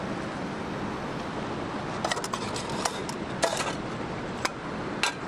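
Scallops and black sea bream grilling over charcoal: a steady sizzling hiss, with scattered crackles and pops from about one and a half seconds in.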